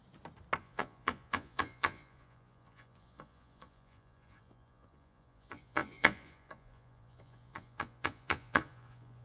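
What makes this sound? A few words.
knife on wood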